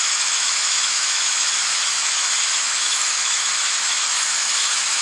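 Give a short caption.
Olive oil sizzling steadily in a cast-iron skillet of ajillo simmering over a campfire grill.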